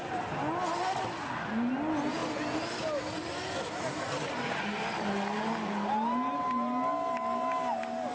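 Drift cars' engines revving, the pitch wavering up and down as they spin donuts, with tyres squealing on the asphalt; a steady high squeal holds through the second half.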